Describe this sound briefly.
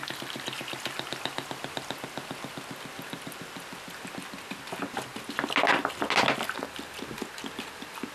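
Dark beer poured from a bottle into an enamel pot, the stream splashing and the rising foam fizzing and crackling.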